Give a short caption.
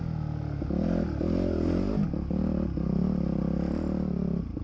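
Motocross bike engine running hard, its pitch rising and falling over and over as the throttle is opened and closed and the gears change through the corners.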